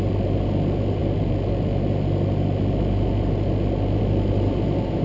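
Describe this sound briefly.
Cessna 172's piston engine and propeller droning inside the cockpit, with airflow noise, during the landing approach and touchdown.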